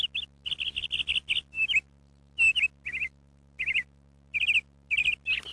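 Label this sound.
birds and insects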